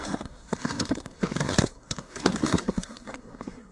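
Footsteps crunching on a trampled, thawing snow path: a quick, irregular series of crisp crunches.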